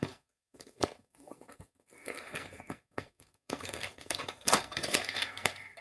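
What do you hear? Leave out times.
Plastic VHS clamshell case being handled, set down and opened: irregular rustling, scraping and small clicks.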